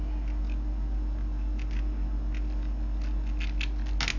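Computer keyboard keystrokes: scattered single clicks, then a quicker run of taps about three seconds in, over a steady electrical hum.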